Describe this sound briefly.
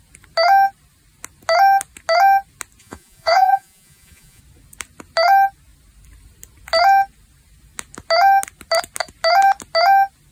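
Huawei U2800 feature phone's keypad tones: about eleven short beeps of one pitch at irregular intervals as its keys are pressed to move through the menus, with a few faint key clicks between them.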